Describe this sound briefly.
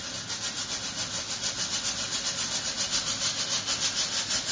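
UR Fog Modular 800 security fog generator firing, with fog jetting out as a loud, rhythmic pulsing hiss.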